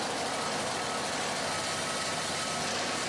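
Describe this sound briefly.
Small homemade single-cylinder air-cooled gas engine running steadily. Its carburetor's idle mixture is being dialed in.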